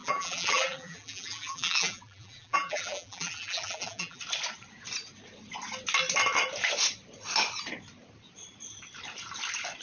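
Water pouring from a stainless steel water pot into a steel cooking pot, with several sharp clinks and knocks of steel vessels against each other.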